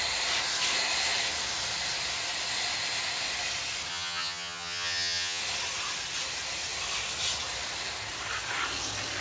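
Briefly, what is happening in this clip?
Water hissing from a garden hose spray nozzle as it rinses the coil fins of a Bryant air-conditioner condenser.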